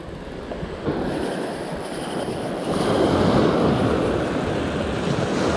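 Small waves breaking and washing up a sandy beach, with wind on the microphone; the wash swells louder about three seconds in.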